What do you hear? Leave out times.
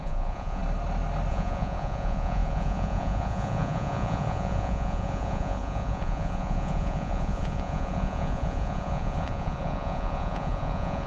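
Volvo B9TL double-decker bus's six-cylinder diesel engine and drivetrain running as the bus drives, heard from the upper deck.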